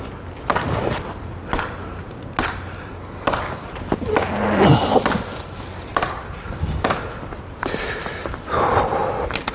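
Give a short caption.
A hand tool chopping into a tree's branches.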